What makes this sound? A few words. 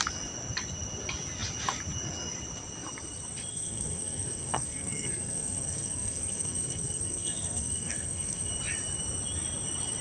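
insects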